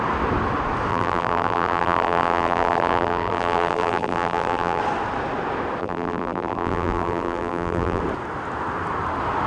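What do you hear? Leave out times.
Jet airliner engines during landing and rollout, a steady rushing with a faint steady whine, while a gale-force gusty wind buffets the microphone with low thumps now and then.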